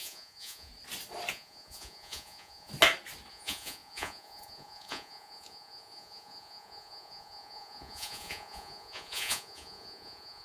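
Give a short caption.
Scattered light clicks and knocks of chopsticks and dishes at a table.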